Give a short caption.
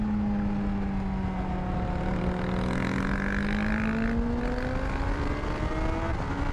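Honda CBR600RR inline-four engine with a Yoshimura exhaust, running under steady part throttle, its pitch rising and falling gently through the curves, with wind noise underneath.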